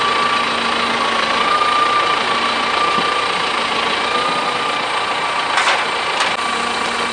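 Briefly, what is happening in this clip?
Potato harvester running while it unloads potatoes into a crate: a steady machine drone with rapid small clatter and a steady high whine.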